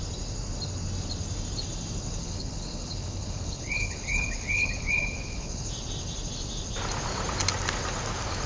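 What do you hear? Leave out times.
Steady high-pitched drone of insects in a meadow, with short chirps repeating in groups of three or four. Close handling noise over it.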